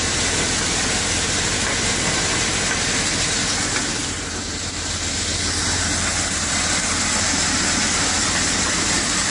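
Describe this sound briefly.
Wishavkarma multi-crop thresher running steadily under load as crop is fed in, with a steady low drone beneath the threshing noise.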